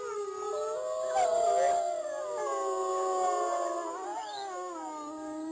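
Several canines howling together: long overlapping howls that slide slowly up and down in pitch.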